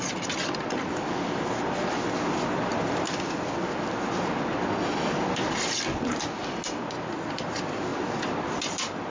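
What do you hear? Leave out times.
Ramrod rubbing and scraping inside the barrel of a .45 Hawken muzzleloading rifle as the bullet is rammed down the bore.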